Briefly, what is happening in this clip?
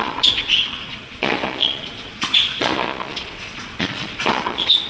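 Tennis rallies on a hard court.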